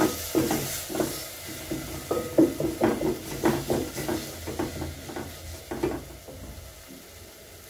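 Wooden spoon stirring onions and tomatoes frying in a metal pot, knocking and scraping against the pot over a steady sizzle. The stirring stops about five and a half seconds in, leaving a fainter sizzle.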